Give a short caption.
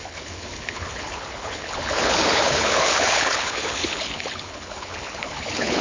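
Small waves washing over a pebble beach.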